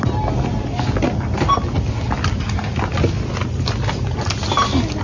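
Checkout clatter from a shopping cart and items being handled: a sharp knock just after the start, then scattered small clicks and rattles over a steady low hum. Two short beeps, about three seconds apart, come from the register scanner as items are rung up.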